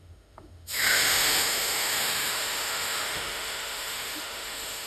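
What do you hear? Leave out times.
Wet paste of ground black pepper, garlic and cardamom hitting hot tempering oil in a kadhai.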